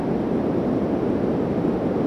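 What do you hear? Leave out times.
Wind blowing steadily, a low, dull rush of noise with little high end and no distinct gusts.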